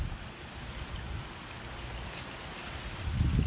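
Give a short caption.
Wind buffeting a handheld camera's microphone in uneven gusts, a low rumble that swells and fades.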